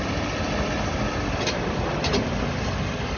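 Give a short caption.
A 2017 Hitachi ZX250LC-6 tracked excavator's Isuzu four-cylinder diesel runs steadily while the machine turns and moves on its tracks.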